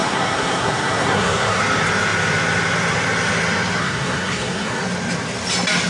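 Truck engine running, heard from inside the cab while driving, with a faint whine that rises slightly in pitch. Two sharp knocks about five and a half seconds in.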